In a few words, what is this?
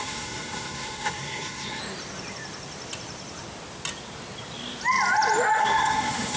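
dog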